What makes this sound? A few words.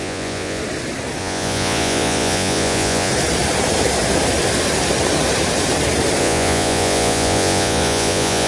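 stream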